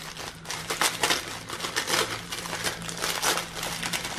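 A small striped paper bag crinkling and rustling in the hands as it is opened and rummaged through, in irregular crackly bursts.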